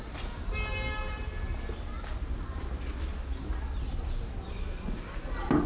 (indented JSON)
{
  "title": "mettmann, gasse, stufe",
  "description": "kleiner gassenaufgang zum markt, treppen, lose steinstufe, mittags\nsoundmap nrw: social ambiences/ listen to the people - in & outdoor nearfield recordings",
  "latitude": "51.25",
  "longitude": "6.98",
  "altitude": "129",
  "timezone": "GMT+1"
}